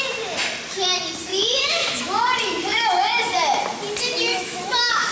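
A group of young children's voices calling out and chattering at once, high-pitched and overlapping, with no single clear line of speech.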